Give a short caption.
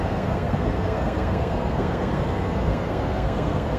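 Steady rumble of electric trains running on the tracks.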